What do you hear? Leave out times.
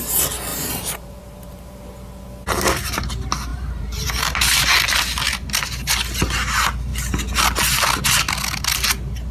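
Scissors cutting a sheet of paper in a run of rapid snips.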